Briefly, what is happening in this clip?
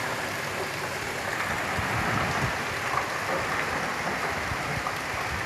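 Cyclone Gaja's wind and heavy rain lashing coconut palms: a loud, steady rush.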